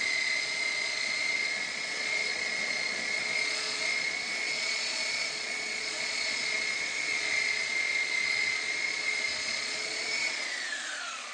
Sound effects > Objects / House appliances
TOOLPowr-Samsung Galaxy Smartphone, CU Sander, Sanding Wood Nicholas Judy TDC
A sander sanding wood.